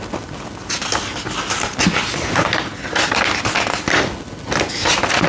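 Paper pages of an instruction booklet rustling and crackling as they are handled and turned, in irregular bursts that grow louder near the end.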